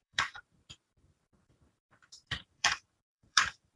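Computer keyboard keys clicking during typing: scattered single keystrokes, some in quick pairs, with gaps of up to a second and a half between them.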